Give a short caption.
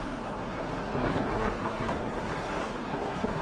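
Rushing sea water and wind, the wind buffeting the microphone.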